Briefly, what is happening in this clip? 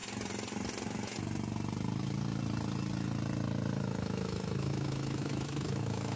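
Truck-mounted borewell drilling rig running steadily with a low engine tone.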